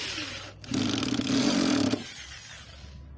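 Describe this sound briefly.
Corded electric drill driving a screw into pallet wood.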